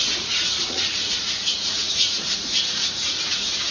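Steady sizzling hiss of food cooking in a pan over a gas flame.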